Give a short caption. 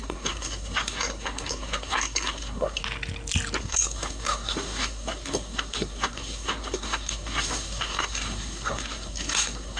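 Close-miked chewing of lobster meat: wet mouth smacks and small clicks in an irregular stream.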